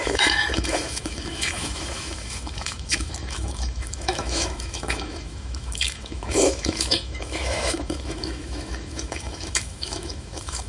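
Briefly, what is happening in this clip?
Close-miked eating sounds: noodles slurped from bakso meatball soup and chewed, with irregular wet smacks and a few louder slurps.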